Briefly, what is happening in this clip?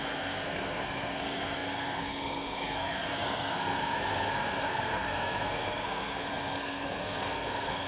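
Vacuum cleaner running steadily: a constant motor hum under a rushing airflow whose pitch wavers up and down now and then.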